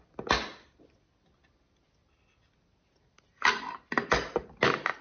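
Small 3D-printed plastic box being handled: two sharp clicks just under half a second in as the printed clasp is worked, then a quick run of plastic clicks and knocks from about three and a half seconds in as the lid is lifted on its filament hinges.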